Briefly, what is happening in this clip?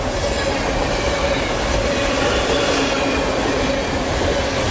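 Double-stack intermodal well cars of a freight train rolling past close by: a steady, loud rumble and rattle of wheels on rail with a clickety-clack over the joints.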